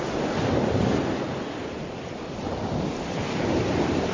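Waves washing: a steady rush of water noise that swells about a second in and again near the end.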